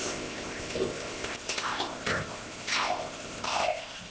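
A spatula scraping and stirring grated coconut and date-palm jaggery cooking down in milk in a pan, about five scrapes over a steady sizzle: the sweet filling for dudh puli pitha being reduced.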